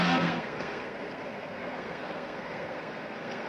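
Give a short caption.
Racing car engines revving loud and hard through changing pitches.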